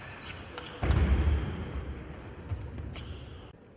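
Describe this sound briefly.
Table tennis rally: the ball clicking off bats and table in quick succession.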